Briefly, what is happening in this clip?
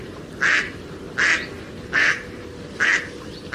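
Waterfowl calling.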